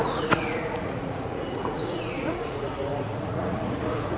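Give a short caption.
Steady high-pitched drone of an insect chorus.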